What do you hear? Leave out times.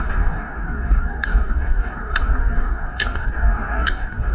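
Steady low rumble and rolling noise of travel over an asphalt trail.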